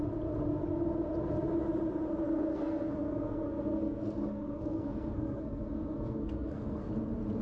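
Steady droning hum of traffic crossing the bridge overhead, several steady tones wavering slightly; it swells a little about a second in and eases off after about five seconds.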